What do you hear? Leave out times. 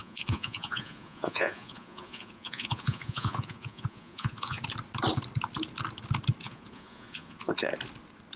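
Typing on a computer keyboard.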